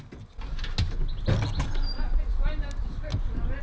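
Scattered light clicks and knocks of metal parts being handled as an electromagnetic motor brake is seated on a mobility scooter's motor and its screws are lined up with the mounting holes, over a low rumble that starts about half a second in.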